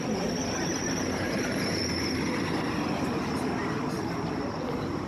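City street traffic noise, a vehicle passing with a thin high-pitched squeal that fades out about halfway through.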